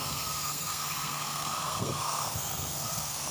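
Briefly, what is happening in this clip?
High-pressure jet from a trigger spray gun hissing steadily against the finned core of a compressor after-cooler as it is cleaned, with a steady machine hum underneath.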